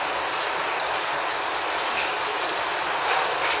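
Steady background hiss, with a couple of faint light clicks as artificial flower stems are handled at the vase.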